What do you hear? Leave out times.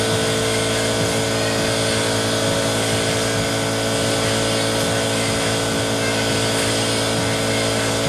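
Steady mechanical hum with several unchanging tones, like a running motor or blower.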